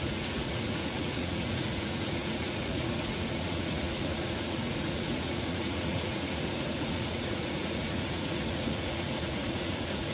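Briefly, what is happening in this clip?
KitchenAid Superba KAWS850LT1 top-load washer filling: water pours steadily from the fill inlet into the tub onto a full load of clothes, a constant even rush.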